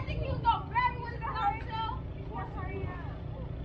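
Indistinct voices talking, over a steady low rumble.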